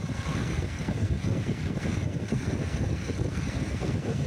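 Motor vehicle in motion: a steady, continuous low rumble of engine and road noise.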